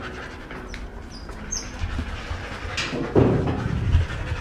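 A dog panting in the summer heat, with a knock and a low thump about three seconds in.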